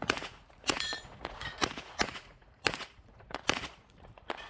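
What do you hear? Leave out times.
Glock 34 9mm pistol firing a stage string: about a dozen sharp shots, some in quick pairs, with short pauses between groups.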